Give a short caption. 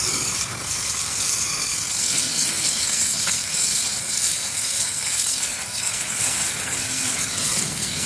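Oxy-fuel cutting torch flame hissing steadily as it heats a steel gear.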